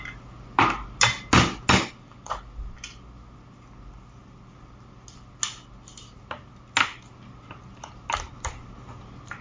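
Blue crab legs being snapped off and the shell cracking by hand: a run of sharp cracks, four loud ones close together in the first two seconds, then scattered fainter snaps.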